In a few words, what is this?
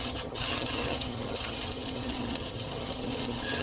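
welding arc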